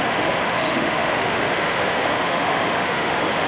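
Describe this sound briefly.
Steady noise of idling diesel semi trucks around a truck-stop fuel island.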